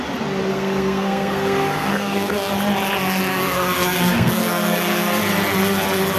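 Race car engines running on the circuit: a steady, multi-tone engine drone that grows louder about half a second in and then holds.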